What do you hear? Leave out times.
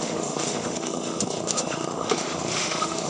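A small fishing boat's engine running steadily, with water splashing and trickling around the hull.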